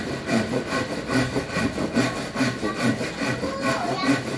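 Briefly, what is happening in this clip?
Hand saw, the Hasston Super Saw Jet Cut, crosscutting a wooden beam with quick, regular back-and-forth strokes. Its teeth rasp through the wood on each stroke.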